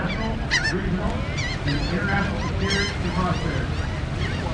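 Birds calling repeatedly, short rising-and-falling calls coming one after another over a steady low hum.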